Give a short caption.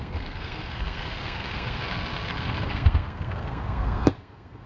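Aerial fireworks shells bursting: a dozen or so sharp reports heard from a distance as small pops.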